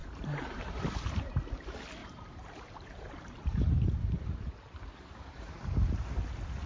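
Shallow creek running over a gravel bed, a steady rush of water, with low rumbles of wind on the microphone about three and a half and five and a half seconds in.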